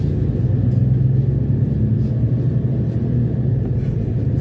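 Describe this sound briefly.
City bus engine and road noise heard from inside the cabin while under way.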